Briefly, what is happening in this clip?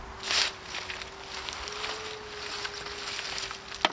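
Garden fork digging and scraping through compost.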